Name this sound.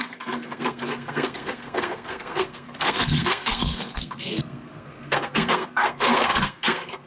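shredder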